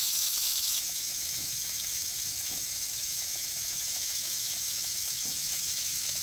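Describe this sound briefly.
Hamburger patties sizzling steadily as they fry in oil in a pan.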